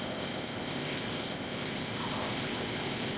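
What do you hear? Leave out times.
Small birds chirping: two quick runs of high chirps, with a few thin high whistles in between, over a steady background hiss.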